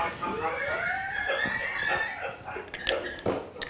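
A faint voice, well below the level of the speech around it, rising and falling in pitch, then a few sharp clicks near the end.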